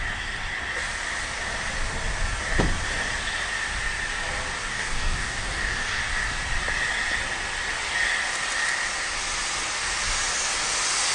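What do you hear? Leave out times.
BR Standard Class 4MT 4-6-0 steam locomotive 75078 running in and passing close, with a steady hiss of steam. It grows louder.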